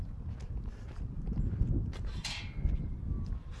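Footsteps on dry dirt and gravel with a low rumble of wind on the microphone, and one brief scrape a little past the middle.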